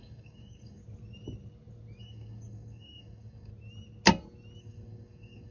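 A single sharp clunk about three and a half seconds in as power is restored to the heat pump at its electrical disconnect, over a steady low hum and small birds chirping.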